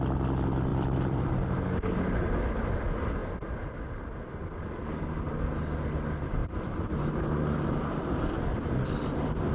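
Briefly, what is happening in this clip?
DAF XF105 truck's six-cylinder diesel through an open side pipe, cruising at highway speed with a steady deep drone over road and wind noise. The drone's pitch shifts up and down several times as the throttle changes, with a couple of short glides.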